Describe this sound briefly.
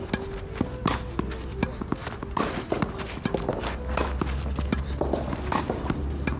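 Tennis ball volley drill.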